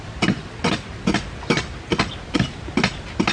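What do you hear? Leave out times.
Bamboo sticks jabbing into dry, sandy soil to dig holes.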